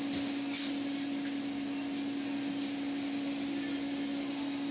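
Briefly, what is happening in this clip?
Electric motor of workshop machinery running steadily: a constant hum over a hiss.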